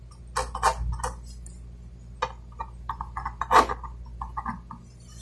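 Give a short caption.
Mechanical pencil lead scratching on drawing paper in short, irregular sketching strokes, some in quick clusters; faint.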